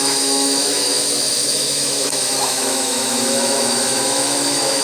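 WLtoys V212 micro quadcopter's four small motors and propellers buzzing steadily in flight, with a brief sharp click a little over two seconds in.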